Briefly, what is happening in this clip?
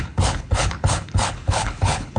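Raw potato being grated by hand on the coarse side of a grater.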